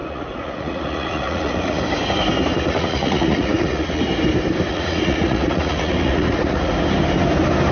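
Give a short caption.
A GO Transit bi-level passenger train passing at speed, about 120 km/h, pushed by an MP40PH-3C diesel-electric locomotive with a 16-cylinder EMD 710 engine. The wheel and rail noise builds as the coaches approach.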